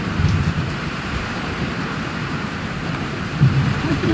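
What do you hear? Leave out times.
Steady rain hissing and pattering on the ground and a car.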